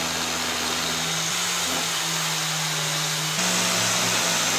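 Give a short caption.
Bench grinder running steadily while steel is ground against its pink abrasive wheel.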